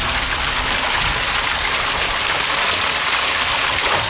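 Water pouring steadily from pipe taps into plastic holding tanks, a continuous splashing hiss with a low rumble underneath.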